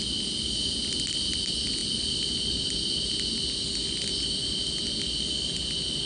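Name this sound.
insects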